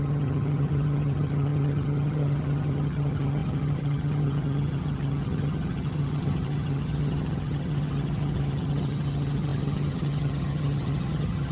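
Helicopter engine and rotor heard from inside the cabin during takeoff and climb-out: a steady, loud drone with a low hum.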